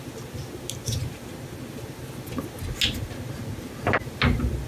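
Scattered small clicks and taps of plastic and metal door hardware being pressed and fitted onto the sauna's glass door and wooden frame, with the sharpest click about four seconds in.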